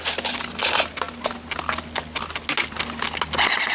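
Scattered single snaps of airsoft shots, then about three and a half seconds in an airsoft gun opens up on full auto: a rapid, even rattle of roughly fourteen shots a second.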